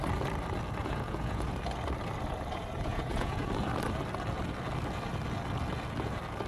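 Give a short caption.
Steady rumbling noise of a moving vehicle.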